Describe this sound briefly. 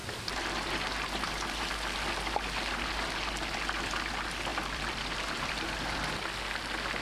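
Battered skewers deep-frying in a large vat of hot oil.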